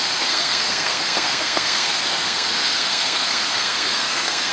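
Steady rushing of running water from a nearby stream, with a couple of faint ticks about one and a half seconds in.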